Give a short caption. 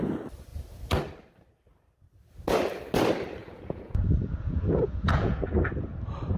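Artillery-shell firework fired from its mortar tube: a run of about six sharp booms.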